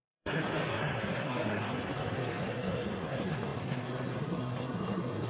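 An engine running steadily with an even, low firing beat under a broad hiss. The sound cuts in abruptly about half a second in.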